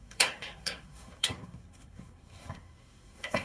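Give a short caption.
Hacksaw cutting through the steel frame tube of a Triumph T300 motorcycle frame.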